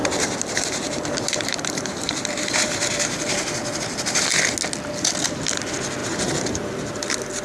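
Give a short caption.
Plastic cat-food pouch crinkling and rustling as it is handled, a run of irregular sharp crackles.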